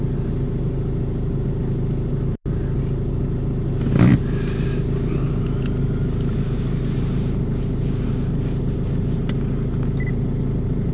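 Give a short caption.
Vehicle engine idling steadily, heard from inside the cabin.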